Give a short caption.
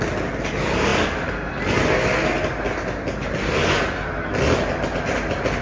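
Motorcycle engines revving inside a steel-mesh globe of death.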